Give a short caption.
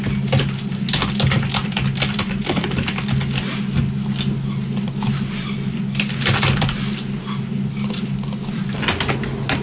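Fast, continuous typing on a backlit computer keyboard, a dense irregular patter of key clicks, over a steady low hum.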